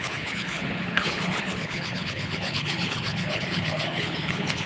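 Teeth being brushed with a manual toothbrush: a steady scratchy scrubbing of bristles against the teeth in quick back-and-forth strokes.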